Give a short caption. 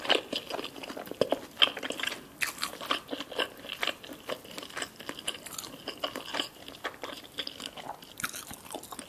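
Close-miked chewing and biting of tandoori chicken: steady mouth sounds broken by many short, sharp clicks as each bite is worked.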